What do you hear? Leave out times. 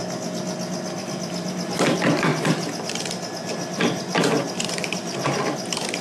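Hand-cranked Neodent bone mill being turned as it grinds extracted tooth and bone into graft particles.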